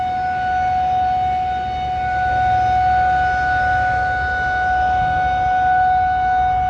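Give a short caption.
Federal Signal 2001-130 outdoor warning siren holding one steady tone at full pitch. It does not swell and fade the way a turning siren does, because its rotation is broken and the horn stays pointed one way.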